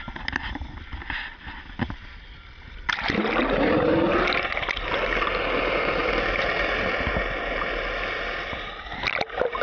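A few knocks and splashes of water against the camera housing. About two and a half seconds in, the camera plunges under the sea surface, and from then on there is a loud, muffled underwater rush and gurgle of water streaming past it, with more knocks near the end.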